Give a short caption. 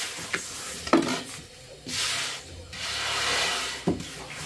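Long thin wooden rolling pin rolling flatbread dough on a round wooden board.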